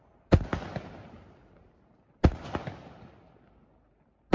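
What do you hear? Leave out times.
Aerial fireworks bursting in a steady barrage.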